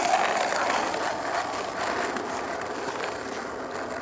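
Skateboard wheels rolling over asphalt: a steady rolling noise that slowly fades.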